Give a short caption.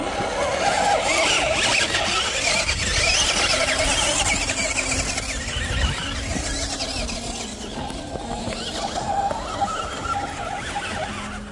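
RC rock crawler's electric motor and geared drivetrain whining as it crawls over rocks, the pitch wavering with the throttle.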